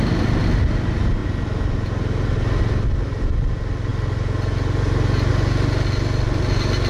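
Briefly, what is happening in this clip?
A vehicle's engine running steadily at a low drone, with road and wind noise, while travelling along a paved road.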